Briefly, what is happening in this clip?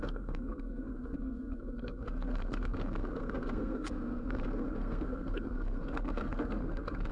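A mountain bike descending a rough dirt trail at speed: a loud, steady, muffled rumble of wind on the microphone and tyres on the ground, with many small knocks and rattles from the bike over stones and roots.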